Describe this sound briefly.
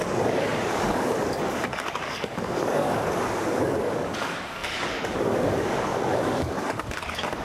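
Skateboard wheels rolling back and forth across an indoor ramp, the rumble swelling and fading with each pass, with a few sharp clacks of the board on the ramp.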